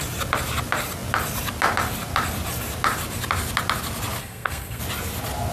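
Chalk writing on a chalkboard: an irregular run of sharp taps and short scratchy strokes, several a second, as the chalk hits and drags across the board to form letters.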